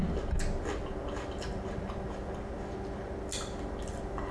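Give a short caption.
Close-up eating of sweet, fruity cereal in milk: chewing, with scattered soft knocks of a wooden spoon in a glass bowl.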